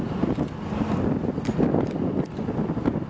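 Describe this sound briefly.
Wind gusting and buffeting the microphone, with road traffic passing close by: a rough, rushing noise broken by many short knocks and pops.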